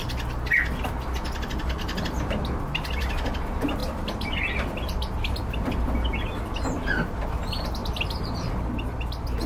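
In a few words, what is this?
finch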